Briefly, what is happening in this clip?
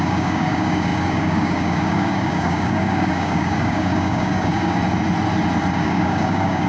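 The diesel engine of a heavy earthmoving machine running steadily under work.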